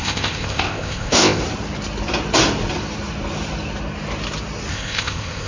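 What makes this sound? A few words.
knock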